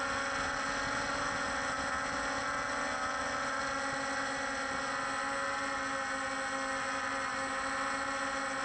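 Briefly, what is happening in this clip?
Walkera Scout X4 quadcopter's electric motors and propellers heard from its on-board camera: a steady whine of several tones over rushing wind and vibration noise.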